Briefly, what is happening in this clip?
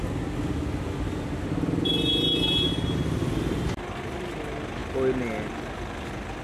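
Car engines running in street traffic.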